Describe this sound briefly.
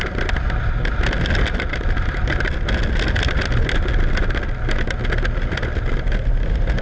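Twin outboard motors driving a rigid inflatable boat at speed through chop, under a heavy low rumble of wind on the microphone, with frequent knocks and slaps of the hull and spray on the water.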